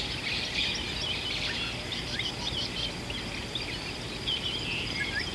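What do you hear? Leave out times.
Birds chirping and calling in many short, overlapping notes over a steady outdoor background hiss.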